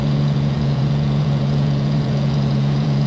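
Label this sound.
light aircraft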